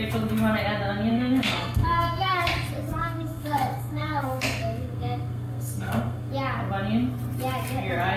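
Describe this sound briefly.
Indistinct talking that the recogniser did not catch, with a few sharp knocks of a knife on a cutting board as an onion is cut, over a steady low hum.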